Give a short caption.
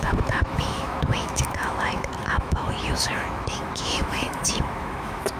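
ASMR whispering close into a microphone, with many small sharp clicks and brief hissing breaths between the whispered words.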